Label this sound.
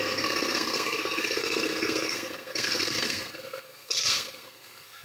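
lawn tractor engine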